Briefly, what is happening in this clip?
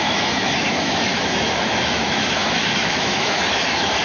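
Express train's passenger coaches passing close at speed: a loud, steady rumble and clatter of wheels on the rails.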